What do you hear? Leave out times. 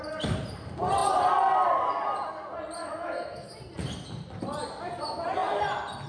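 Volleyball rally in a gymnasium: the ball knocking off hands and the floor.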